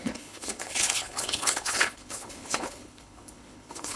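Paper and thin card rustling as flyers and a printed sheet are handled, in irregular crinkling bursts, the longest about half a second in.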